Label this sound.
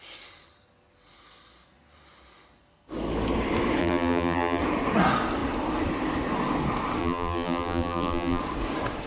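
wind noise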